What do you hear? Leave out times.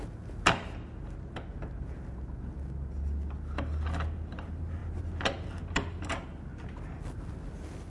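Scattered sharp clicks and knocks of a plunge router being handled and its parallel fence adjusted on its guide rods, with the motor switched off.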